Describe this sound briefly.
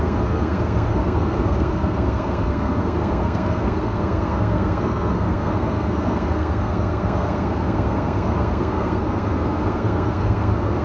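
Berlin U-Bahn HK-series train running steadily, heard from inside at the front of the train: a continuous rumble of wheels on rails with a faint steady whine above it.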